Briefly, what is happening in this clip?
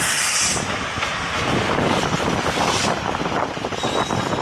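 Class 66 diesel freight locomotive passing, its EMD two-stroke V12 engine running, with a steady noise of wheels on rail as it hauls open wagons.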